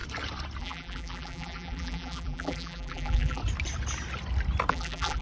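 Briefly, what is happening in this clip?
Water from a garden hose pouring and splashing over a thick coat of ice on an air conditioner's copper suction line and compressor, thawing out the frozen-up unit.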